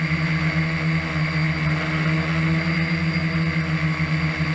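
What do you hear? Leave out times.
Small drone's electric motors and propellers, heard from its onboard camera.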